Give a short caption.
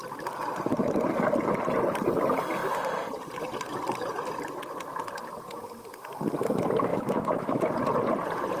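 Scuba diver exhaling through the regulator underwater.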